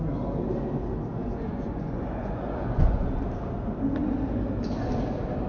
Cologne, Rautenstrauch-Joest-Museum - Entrance hall
Ambience in the foyer of the Rautenstrauch-Joest-Museum/ Cultures of the world.
During the break of a symposium groups of people stand around, talking. From the cafeteria the sound of removing dishes from the tables and preparing coffee.